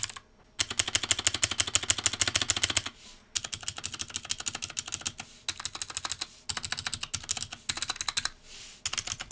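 Fast typing on a Krux Neo Pro 60% mechanical keyboard with clicky Gateron Blue switches: a dense run of sharp clicks, broken by short pauses a few times, with no spring ping audible.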